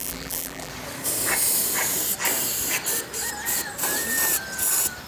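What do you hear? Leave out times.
Rustling and scraping handling noises, a string of short scratchy sounds.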